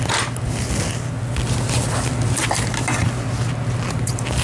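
Janome Memory Craft 5000 computerised sewing machine running, a steady hum with a few sharp clicks scattered through.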